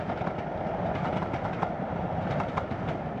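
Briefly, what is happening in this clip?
Class 37 diesel locomotive hauling passenger coaches past, its engine running under power, with the coach wheels clicking over rail joints.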